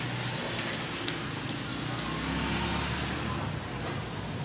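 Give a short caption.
Steady street traffic noise.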